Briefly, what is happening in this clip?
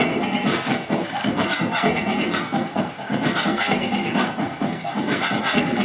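Wooden stick scraping and smearing goopy, tacky resin paint across a plastic sheet: a quick, irregular run of scratchy strokes.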